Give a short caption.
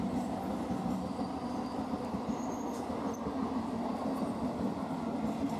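Suburban electric multiple-unit (EMU) local train passing at speed on the adjacent track: the steady running noise of its coach wheels on the rails.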